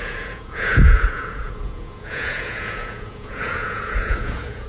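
A frightened person breathing hard, four breaths about a second and a quarter apart, with a dull low thump about a second in.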